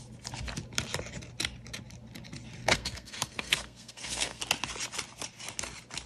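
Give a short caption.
Paper banknotes and cash envelopes being handled: faint, irregular rustling, crinkling and flicking of bills as they are counted and stuffed, with a couple of soft thumps.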